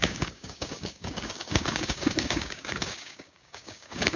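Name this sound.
junglefowl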